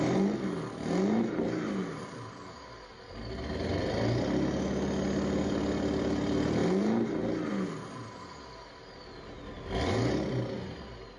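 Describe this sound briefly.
1999 Ford 7.3-litre Power Stroke turbodiesel V8 running through a 4-inch turbo-back straight-pipe exhaust with dual turnouts.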